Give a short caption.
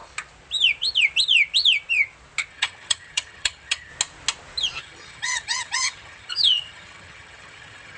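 Black-winged myna (jalak putih) singing: a long, varied run of sharp clicks and chattering mixed with short rising and falling whistles, coming in quick bursts.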